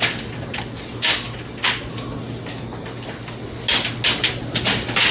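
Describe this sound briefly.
Scattered sharp taps of berries dropped by monkeys feeding in the tree above, landing on a roof: a few single taps.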